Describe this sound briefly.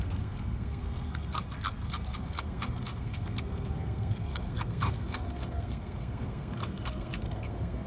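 A raccoon chewing crunchy ring cereal, with irregular crisp cracks that come in quick clusters.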